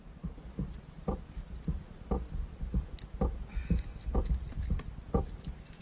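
Water slapping against the hull of an inflatable kayak in soft, regular knocks, about two a second, over a low rumble.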